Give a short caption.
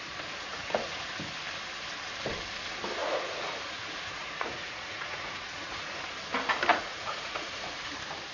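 Chicken, onion and capsicum sizzling steadily in an oiled wok, with a few short knocks now and then.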